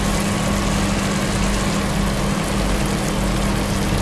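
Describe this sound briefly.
Steady low hum under an even hiss, from a pot of tomato sauce with eggs simmering over a gas burner.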